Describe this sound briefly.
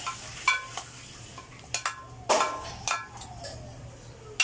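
Irregular knocks and clinks of kitchen cookware.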